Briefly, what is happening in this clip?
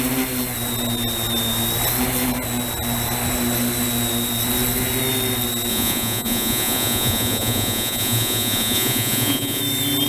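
Brushless electric motors and propellers of a TBS Discovery-type quadcopter, heard from its onboard camera: a steady, loud multi-tone hum whose pitch rises and falls a little with throttle, with a faint high whine above it.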